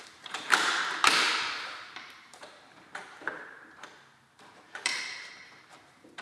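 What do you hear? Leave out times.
A back door being unlatched and opened: a run of clicks, knocks and rattles from the latch and frame.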